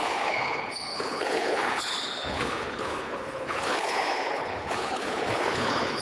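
Squash rally: the ball struck by rackets and smacking off the court walls in quick irregular hits, with short high squeaks of players' shoes on the wooden court floor.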